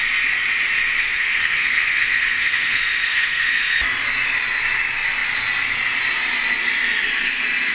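Sound decoder of a Hobbytrain N-scale BR 110 model electric locomotive, playing its running sound through the model's small speaker as it pulls a train. The sound is steady and shifts slightly about halfway through.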